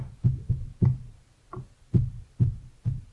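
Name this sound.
tapping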